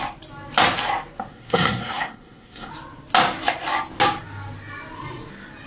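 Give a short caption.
Kitchen knife cutting a green bell pepper on a wooden chopping board.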